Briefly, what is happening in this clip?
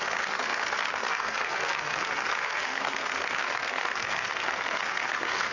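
Large audience applauding: dense clapping that holds at a steady level without a break.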